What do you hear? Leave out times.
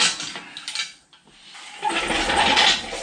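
Engine hoist's steel chain and hook clinking against the Bridgeport mill ram as it is unhooked: a series of sharp metal clanks.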